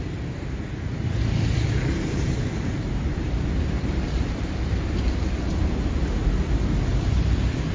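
Steady, loud wash of rain and road traffic, heavy in the low end, with no distinct events.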